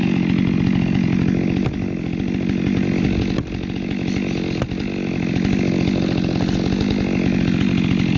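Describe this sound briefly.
Stihl chainsaw engine running steadily.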